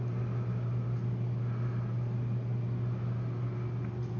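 Steady low hum of a running reef aquarium's equipment.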